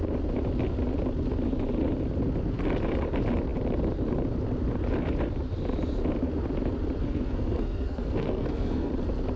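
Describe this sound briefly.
Steady wind rushing over a GoPro action camera's microphone while riding a road bike at speed, a constant low rumble with a few faint knocks from the road.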